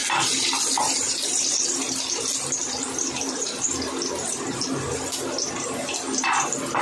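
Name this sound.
frying pan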